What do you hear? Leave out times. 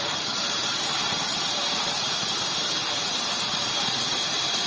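Large band saw running steadily with a continuous loud whir and hiss, ripping old reclaimed house timber that is pushed through the blade.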